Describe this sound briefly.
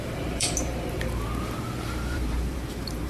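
Liquid dripping and splashing in a glass bowl as milk and butter go in.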